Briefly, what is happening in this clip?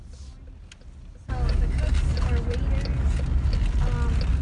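Car cabin noise while driving: a low rumble of road and engine.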